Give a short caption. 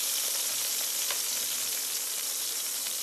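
Whole chicken sizzling steadily in hot ghee in a pot as it is browned and turned.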